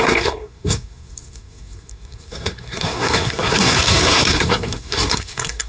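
Metal jewelry chains being pulled from a pile and dragged across a paper towel: rustling paper with clinking, sliding chain. A short burst comes just after the start, and the longest stretch of rustling falls in the middle, followed by a few small clicks.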